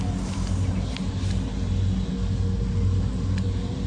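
Steady low engine hum of farm machines working in a harvested rice field, with a couple of faint clicks.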